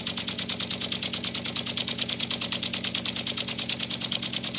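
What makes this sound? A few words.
model engine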